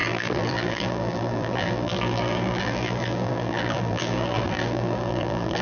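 A man biting and chewing a slice of cheese pizza with its crust, with soft, scattered mouth sounds and a sharp click about half a second in. A steady low hum runs underneath.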